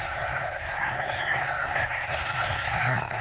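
Outdoor ambience: a steady, high-pitched, finely pulsing insect trill, with a run of about five short, evenly spaced high chirps in the second half.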